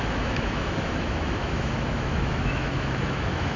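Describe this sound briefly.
Steady outdoor traffic and engine noise with a low, constant hum, as from idling vehicles.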